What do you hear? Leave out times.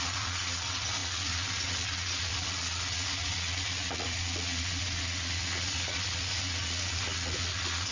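Marinated chicken pieces sizzling as they go into hot mustard oil in a kadhai.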